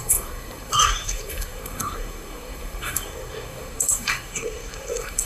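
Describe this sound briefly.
Computer mouse clicking.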